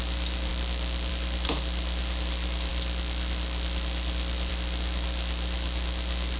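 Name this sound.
mains hum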